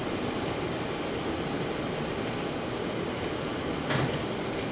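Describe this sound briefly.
Steady whine and rush of a parked Boeing 737's auxiliary power unit running, with a thin high whine held throughout.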